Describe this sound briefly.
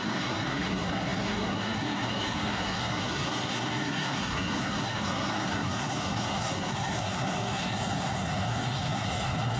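Airbus A321-231's two IAE V2500 turbofans spooling up for takeoff.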